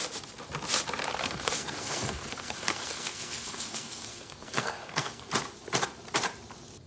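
Dry sand topping mix pouring from a paper bag into a plastic wheelbarrow: a steady rushing hiss with the crackle of the bag's paper, then about five sharp rustles as the bag is shaken out. It goes quieter about three-quarters of the way through.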